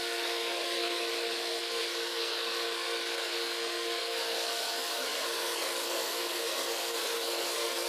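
Industrial air-handling machinery running: a loud, steady rush of air with a steady hum of several tones, from a blower feeding large ducts and a flexible hose.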